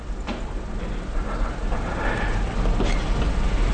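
Room tone of a talk venue: a steady low hum under a faint hiss, with a couple of faint clicks about half a second and three seconds in.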